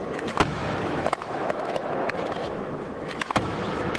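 Door-hinged folding skateboard rolling on a smooth concrete floor, with sharp clacks from the board: a loud one about half a second in, a few lighter ones, and a quick cluster near the end as it meets the ledge.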